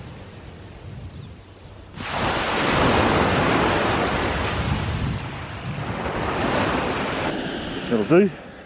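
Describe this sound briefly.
Surf washing up a sandy beach.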